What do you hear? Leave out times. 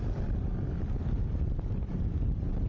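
Heavy, steady wind buffeting on the microphone of a camera on a moving motorcycle, a loud low rumble with the motorcycle's riding noise underneath.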